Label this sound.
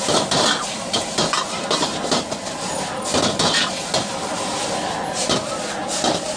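wok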